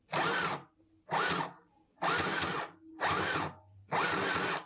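Mini portable sewing machine's small motor running in five short bursts about a second apart, each rising and then falling in pitch as it speeds up and slows down, stitching fabric with thick jeans thread.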